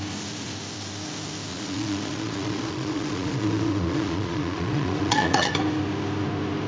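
A frying pan tipped against a stainless steel bowl as cooked shrimp are slid out, with a quick cluster of metal clinks about five seconds in, over a steady hum.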